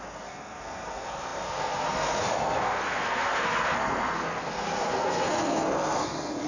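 Motor vehicles passing on the highway: tyre and engine noise swelling and fading in waves, loudest about five and a half seconds in.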